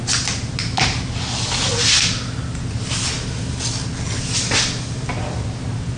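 Double-sided tape being pulled off its roll and pressed down along the edge of a backing board, with a few sharp clicks and scissor snips, over a steady low hum.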